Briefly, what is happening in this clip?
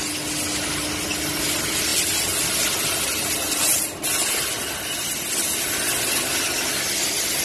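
CNC laser cutting machine cutting sheet metal.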